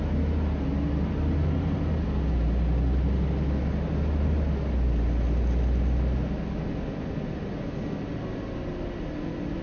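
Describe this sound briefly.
A Scania N94UD double-decker bus running on the road, heard from its upper deck.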